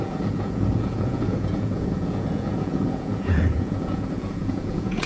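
A steady low mechanical hum, with a couple of sharp clicks near the end.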